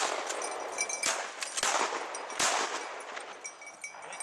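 Four shotgun shots from two hunters, unevenly spaced over about two and a half seconds.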